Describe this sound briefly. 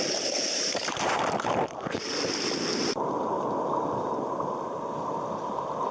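Sea water sloshing and gurgling around a camera held at the surface in the surf.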